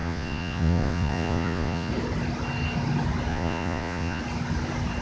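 A faint high beep repeating about every three-quarters of a second, over a steady low hum and rumble.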